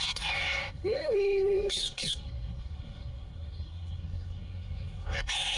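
Indian ringneck parakeet calling: two drawn-out calls in a row, then two short sharp squawks about one and a half seconds in, a pause, and another drawn-out call near the end.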